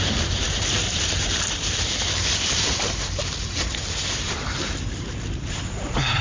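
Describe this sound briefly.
Thin plastic bag crinkling and rustling as it is handled and pulled open, over wind on the microphone.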